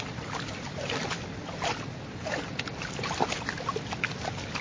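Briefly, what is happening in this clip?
Water sloshing and swishing as a green plastic gold pan is swirled and dipped in shallow creek water to wash gravel down, with many small clicks and splashes scattered through it.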